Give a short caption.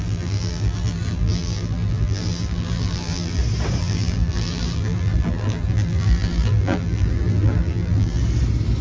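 Dirt late model racing V8 idling steadily with a lumpy, even pulse, with a few short hisses over it.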